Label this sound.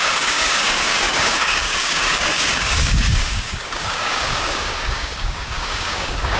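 skis on snow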